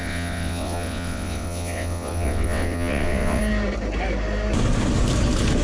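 Off-road Jeep engine running: a faint, steady low hum, then from about five seconds in a louder, rougher low rumble as the sound switches to the driver's own Jeep.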